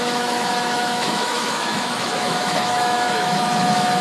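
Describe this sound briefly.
Steady hum of a boat's engine running, with a few faint steady tones above it.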